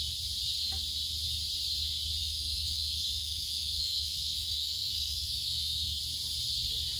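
Steady high-pitched chorus of insects at dusk, an even shrill hiss without breaks, over a steady low rumble.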